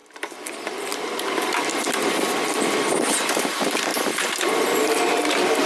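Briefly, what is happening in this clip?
Raw meat being tipped from plastic trays into a stainless steel mixing bowl: a steady clatter of trays knocking the bowl, with many sharp clicks and soft slaps of meat.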